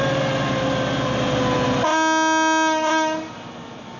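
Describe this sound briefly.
Alsthom ALS diesel locomotive's Caterpillar engine running close by, its pitch falling steadily as it throttles down.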